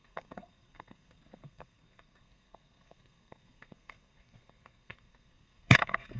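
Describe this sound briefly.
Underwater sound picked up by a diver's camera: scattered sharp clicks and knocks, a few of them louder, over a low murmur.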